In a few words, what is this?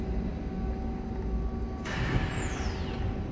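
metro train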